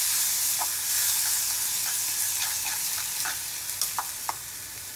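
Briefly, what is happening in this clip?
Curd rice sizzling in a metal kadhai over a low gas flame while a metal spoon stirs it, clicking and scraping against the pan.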